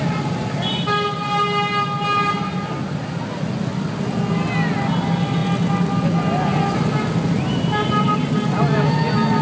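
A procession of Harley-Davidson motorcycles rumbling past at low speed, their V-twin engines making a steady low drone. Just over half a second in, a horn sounds one held note for about a second and a half, and spectators' voices shout over the engines in the second half.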